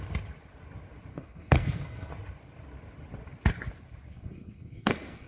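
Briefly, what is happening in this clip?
Daytime fireworks.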